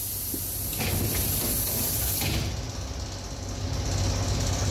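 Commuter electric train's pneumatic sliding doors: a steady hiss of air, then a knock about two and a half seconds in as the hiss cuts off.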